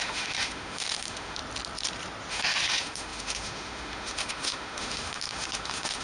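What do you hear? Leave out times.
Plastic packaging crinkling and rustling as phone accessories are unwrapped by hand, with sharp clicks of small parts being handled.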